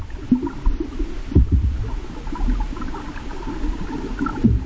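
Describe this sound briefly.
Underwater sound of shallow lake water moving among rocks, picked up by a submerged camera: a continuous wash with frequent irregular low knocks and surges.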